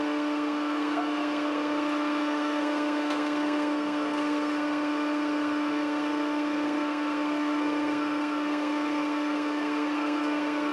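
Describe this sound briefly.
A steady machine hum with a strong, even pitch.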